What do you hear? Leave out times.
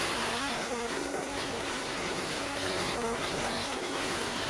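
Loud, steady rush of wind over the onboard camera's microphone as a model glider flies, with no engine heard.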